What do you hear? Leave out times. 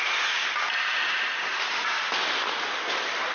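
Ice hockey game rink noise.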